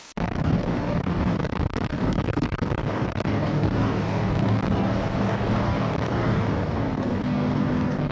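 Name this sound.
car engine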